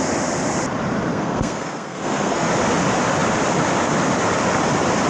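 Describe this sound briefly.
Shallow mountain stream rushing steadily over rocks and small rapids.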